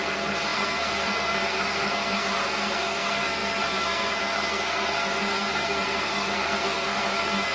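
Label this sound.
inducer motor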